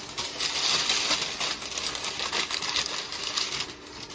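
Packing paper crinkling and rustling as items are dug out of a shipping box, a dense run of small crackles and rustles.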